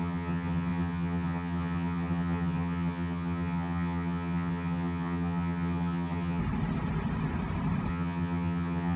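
Steady low background hum, with no distinct events and no change throughout.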